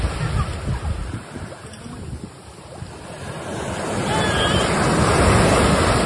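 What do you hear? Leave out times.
Small waves washing in and draining back over a fine pebble beach, in slow surges of rushing water.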